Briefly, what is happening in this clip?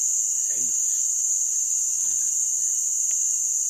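Steady, high-pitched chorus of insects such as crickets, unbroken throughout.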